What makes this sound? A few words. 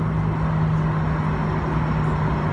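traffic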